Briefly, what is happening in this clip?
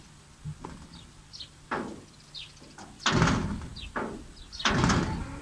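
Birds chirping over and over in short, quick, falling chirps.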